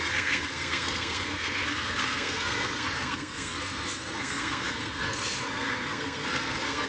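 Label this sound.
freight train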